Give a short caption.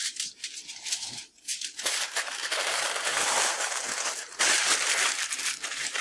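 Aluminium foil crinkling and crumpling as it is folded and pressed around whole potatoes.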